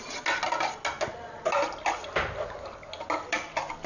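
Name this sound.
spoon stirring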